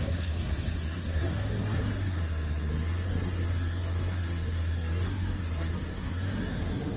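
Can-Am ATV engine running steadily under light throttle while riding, a continuous low drone heard from the rider's seat.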